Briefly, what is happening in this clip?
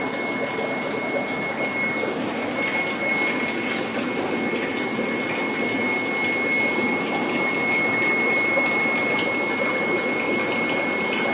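Fish-farm tank pumps and aeration running: a steady mechanical hum and rush of water, with a constant high-pitched whine over it.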